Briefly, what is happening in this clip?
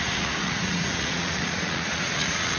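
Steady street traffic: cars and vans driving past on a city road.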